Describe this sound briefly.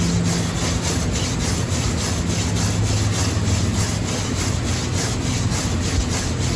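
Wooden hand-drill spindle spun back and forth between the palms, grinding into a fireboard cut from a 2x6: a steady dry rubbing of wood on wood from the friction that builds the heat for an ember.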